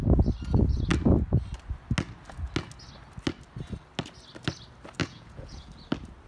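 Basketball bouncing on an asphalt driveway as it is shot and dribbled: a string of irregular sharp knocks.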